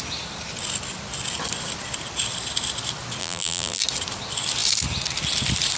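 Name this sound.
chalk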